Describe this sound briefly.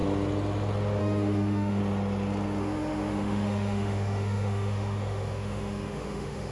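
Ferris ISX 2200 zero-turn mower's Kawasaki FT730EFI V-twin engine running.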